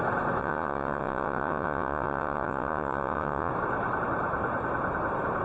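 Steady city street traffic noise: a continuous hum of vehicle engines and tyres, with no single event standing out.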